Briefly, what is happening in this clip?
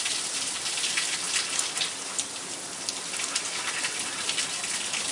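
Steady rain falling.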